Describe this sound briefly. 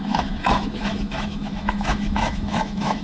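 Screwdriver turning a screw out of a perforated sheet-metal power supply case: a string of small irregular clicks and scrapes of metal on metal.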